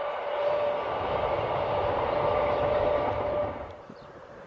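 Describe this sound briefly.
A Rhaetian Railway electric train running along the track.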